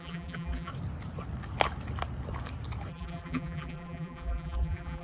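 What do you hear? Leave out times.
Pit bulls licking and nosing at scraps on a concrete driveway, with scattered small clicks over a steady low rumble of wind on the microphone.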